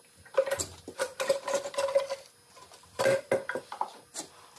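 Metal parts of a stripped VW TDI diesel engine clinking and rattling as they are handled by hand, with one louder clank a little over three seconds in.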